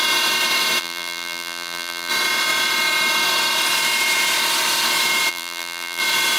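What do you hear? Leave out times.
CNC mill spindle running with a small end mill cutting a bearing tang notch into the aluminium main bearing girdle of a Lotus 907 engine.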